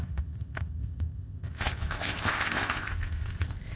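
White paper stuffing inside a mini backpack crinkling as a hand pushes it aside, with a few light clicks and a burst of crinkling about one and a half seconds in, over a steady low hum.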